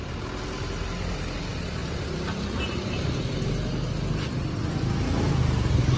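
A laden Mahindra Bolero Pik-Up mini truck's diesel engine pulling away and accelerating, getting steadily louder over the seconds.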